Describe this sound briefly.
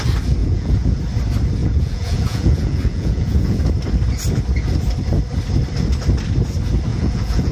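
High Speed Train running at speed, heard from an open coach window: a steady heavy rumble of wheels on rail with irregular sharp clicks, mixed with wind rushing over the microphone.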